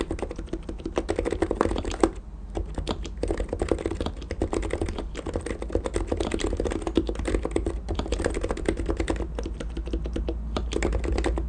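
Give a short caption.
Continuous typing on a Topre-style Heavy-9 keyboard fitted with Deskey sliders and BKE-style rubber domes, GMK keycaps over a stainless steel plate: a steady stream of muted keystrokes.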